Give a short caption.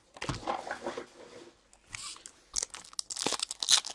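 A 2020-21 Upper Deck Hockey Extended Series cardboard box is torn open and its foil card packs are handled and ripped.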